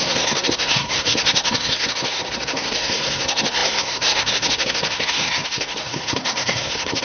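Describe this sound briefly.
A bristle brush scrubbing oil paint onto a stretched canvas in fast, vigorous back-and-forth strokes.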